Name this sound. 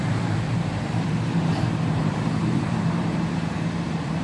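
engine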